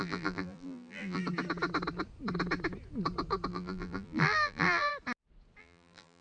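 Hand-blown duck call worked in quick chattering strings of short quacks, about eight a second, to a flock of ducks. Two longer drawn-out quacks follow near the end, then the sound cuts off suddenly.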